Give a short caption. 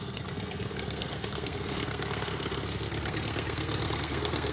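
Lawn tractor engines running hard as the off-road mower climbs a muddy slope.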